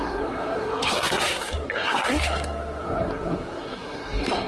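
Water splashing in short bursts, three times: about a second in, around two seconds in, and again near the end, with a faint steady tone underneath.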